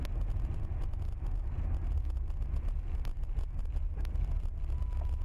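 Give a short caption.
A car being driven, heard from inside its cabin: a steady, loud low rumble of engine and road noise.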